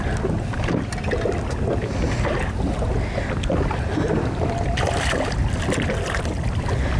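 Wind rumbling on the microphone and small waves lapping against a boat's hull, with a few faint ticks.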